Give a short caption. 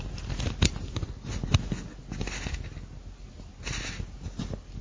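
Hard plastic miniature parts handled and pressed together by fingers close to the microphone.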